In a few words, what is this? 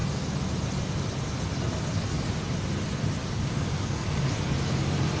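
bus engine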